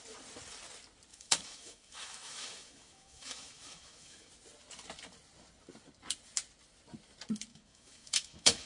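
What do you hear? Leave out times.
Dry twigs and kindling being snapped and laid on a small fire.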